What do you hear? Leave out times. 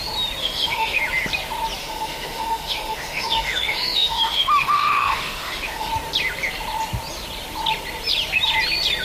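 Outdoor ambience of many small birds chirping in short, quick downward-sweeping calls over an even background hiss, with a steady run of soft repeated notes lower down.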